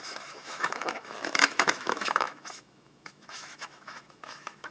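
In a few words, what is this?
foam packaging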